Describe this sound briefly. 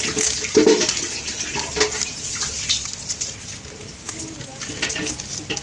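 A small fish being scraped and cut against an upright bonti blade: irregular scraping and rasping with short sharp clicks and taps.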